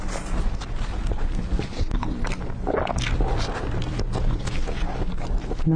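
A soft, cream-filled pork floss bread roll being torn and squeezed apart by hands in thin plastic gloves, close to the microphone: irregular rustling, crackling and squishing.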